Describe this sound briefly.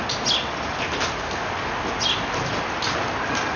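Steady rain falling, with a crowd of sparrows chirping over it in many short, scattered chirps.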